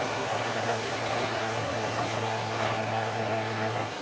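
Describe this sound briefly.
Pusher tug's diesel engine running under load with a steady low drone, driving the propeller as the tug manoeuvres its barge.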